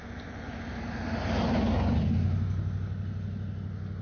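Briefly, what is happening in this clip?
A road vehicle passes close by.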